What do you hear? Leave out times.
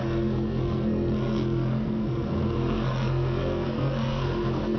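Monster truck engines, supercharged big-block V8s, running loud with several trucks at once. The engine note steps up and down in pitch as the trucks are throttled on the arena floor.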